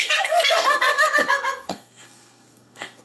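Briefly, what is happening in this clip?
Toddler laughing in two bouts of high-pitched giggling.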